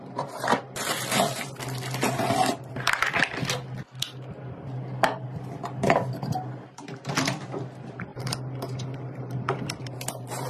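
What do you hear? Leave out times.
Close-up handling sounds of computer parts being fitted and unboxed: many sharp clicks, taps and light knocks of hard plastic and metal, with a few stretches of rustling, over a steady low hum.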